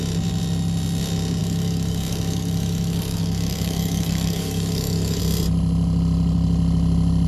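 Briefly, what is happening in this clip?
Small 12 V refrigerator compressor and its cooling fan switching on and running with a steady low hum and buzz, the noise and vibration that the owner is trying to trace.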